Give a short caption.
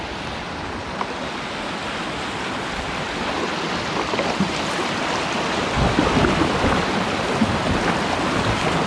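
Rushing whitewater in a shallow river chute, growing steadily louder as the kayak runs down into it.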